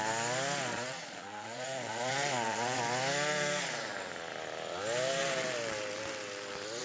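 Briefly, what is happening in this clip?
Gas string trimmer running and cutting tall grass.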